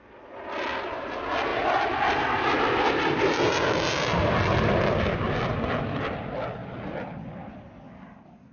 Eurofighter Typhoon Flyby 005 – Close Proximity
A recording of a flyby of a Eurofighter Typhoon – a modern jet engine fighter airplane – at an airshow in Berlin, Germany. Recorded at ILA 2022.
Aircraft, Aviation, Engine, Eurofighter, Flight, Flyby, Fuel, Jet-Engine, Manoeuvre, Roar, Stunt, Typhoon